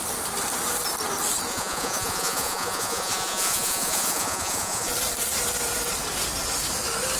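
Axial Honcho RC crawler's brushed 35-turn electric motor and geared drivetrain whining at crawling speed, a thin whine that comes and goes and wavers in pitch with the throttle.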